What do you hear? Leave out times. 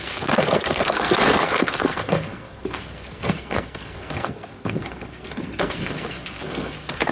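Charcoal briquettes poured from a paper bag into metal chimney starters.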